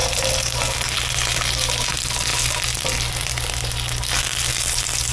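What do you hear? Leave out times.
Spanish mackerel fillets sizzling skin-side down in oil in a cast-iron skillet: a steady hiss with a dense crackle of small pops.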